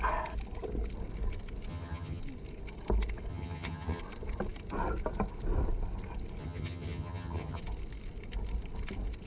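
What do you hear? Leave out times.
Muffled underwater noise picked up through a camera housing.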